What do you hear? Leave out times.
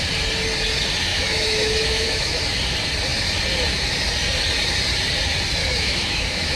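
Forest lagoon ambience: a steady high insect drone over a low rumble.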